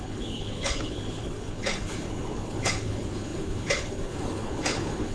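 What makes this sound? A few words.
clock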